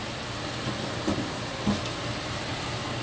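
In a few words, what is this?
frying pan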